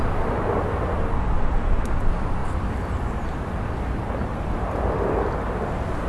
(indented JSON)
{
  "title": "Biblioteca di Fagnano Olona, Parco - Library small park, highway in the distance",
  "date": "2020-01-04 11:24:00",
  "description": "Recorded with a Zoom H6, XY capsule, 90°",
  "latitude": "45.67",
  "longitude": "8.87",
  "altitude": "258",
  "timezone": "Europe/Rome"
}